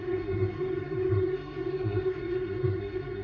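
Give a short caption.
Active speaker's amplifier with a Bluetooth MP3 module putting out a steady whine (desing) with the volume up, a fault the repairer puts down to the MP3 module not being properly grounded.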